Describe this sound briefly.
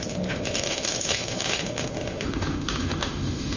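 Light metal clicks and taps of a wire dump lever being worked into a pressed-steel toy dump truck's body, with the rustle of gloved hands.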